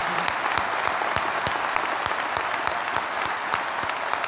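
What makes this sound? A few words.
applause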